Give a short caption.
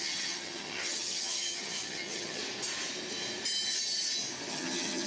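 Steel wheels of loaded coal cars on a freight train rolling past on the rails, with a steady rumbling rattle and a thin, high-pitched wheel squeal throughout.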